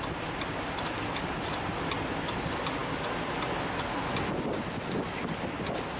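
Steady mechanical running noise with faint, regular ticking, about three ticks a second.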